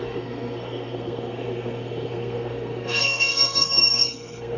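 SawStop table saw running with its blade spinning at a steady hum. About three seconds in, the blade bites into the plywood workpiece for roughly a second, making a high-pitched whine as it makes a shallow half-depth pass to cut a drawer tongue.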